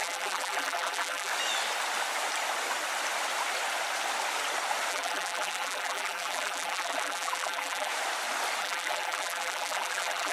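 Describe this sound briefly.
Flowing water of a stream rushing steadily.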